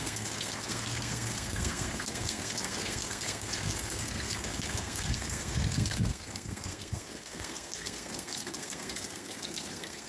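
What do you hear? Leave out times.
Steady rain falling, with many individual drops heard as small ticks.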